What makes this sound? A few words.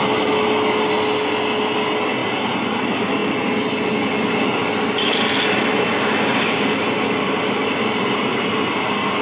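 vacuum cleaner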